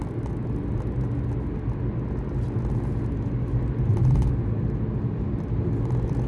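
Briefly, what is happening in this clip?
Car driving at steady speed on a paved road, heard from inside the cabin: a steady low rumble of tyres and engine.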